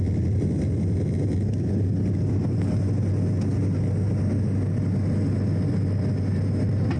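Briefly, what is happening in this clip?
Sukhoi Superjet 100's two SaM146 turbofans and airflow, heard loud and steady from inside the cabin during takeoff and climb-out.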